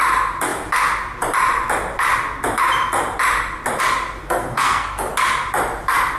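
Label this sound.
table tennis ball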